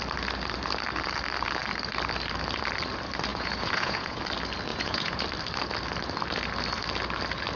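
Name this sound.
rain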